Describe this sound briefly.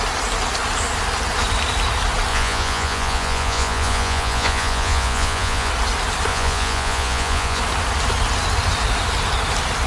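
Steady heavy rain falling on a camper van's roof and windows, heard from inside, over a low rumble.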